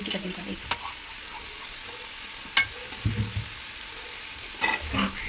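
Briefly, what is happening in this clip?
Samosas deep-frying in hot oil in a kadai, a steady sizzle, with a slotted spoon clinking against the pan a few times as they are turned.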